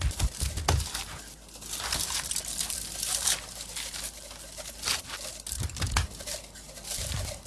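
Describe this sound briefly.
Dry rub being shaken from a perforated shaker onto a brisket in a foil-lined pan: a run of small clicks and rustling, with aluminium foil crinkling and dull thumps as a gloved hand pats the meat.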